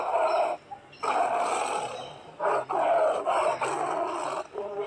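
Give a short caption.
Bengal tigress growling and calling again and again at her cubs, a stern scolding.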